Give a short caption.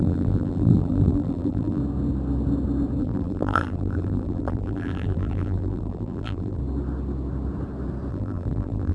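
Steady low outdoor rumble with a faint hum.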